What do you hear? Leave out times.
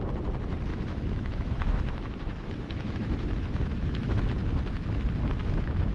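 Wind buffeting the helmet-mounted camera's microphone during a parachute canopy descent.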